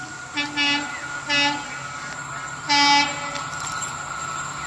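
Distant horn of an approaching Indian Railways EMD diesel locomotive, sounded in three short blasts about a second apart, each louder than the one before.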